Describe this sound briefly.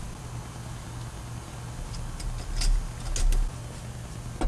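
Parts being handled by hand: rustles and knocks.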